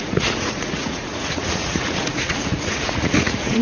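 Footsteps in snow: an uneven series of steps.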